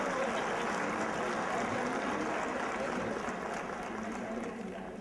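Audience applauding in a large hall, dying away gradually toward the end.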